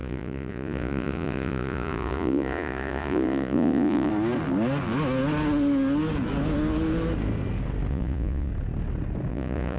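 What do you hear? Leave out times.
250cc motocross bike engine being raced, the revs climbing and dropping again and again as the rider throttles on and off through corners and jumps.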